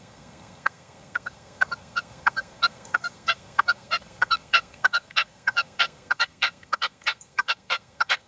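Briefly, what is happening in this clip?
Male red-legged partridge kept as a decoy (reclamo) calling from its cage.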